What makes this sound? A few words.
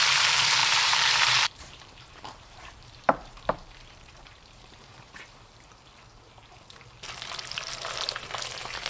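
frying oil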